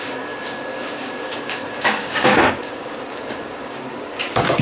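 A person moving about right next to the camera after getting up from his seat: clothing rustles and a few knocks, one burst about halfway through and another cluster near the end. Beneath them is a steady faint room hum with a thin high whine.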